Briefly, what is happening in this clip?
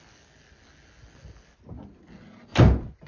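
Teeth being brushed with a toothbrush.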